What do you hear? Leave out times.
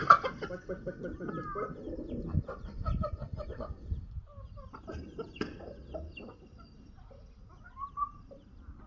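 Chickens clucking and calling on and off as a flock forages.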